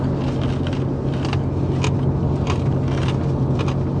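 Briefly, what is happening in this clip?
Crispy fried pork skin (chicharrón) being chewed close to the microphone: scattered, irregular sharp crunches over a steady low hum.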